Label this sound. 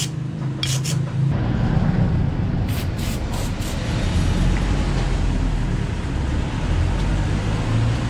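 spray can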